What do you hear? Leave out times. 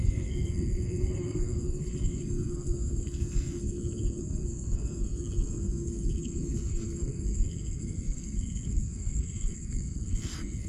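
Insects, crickets among them, singing in a steady chorus of high, continuous whines.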